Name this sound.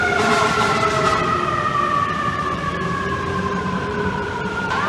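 fire truck siren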